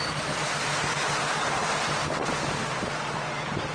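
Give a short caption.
Road and engine noise in a moving car: a steady rumbling rush over a constant low hum, with occasional knocks from bumps and a few brief, faint high squeals.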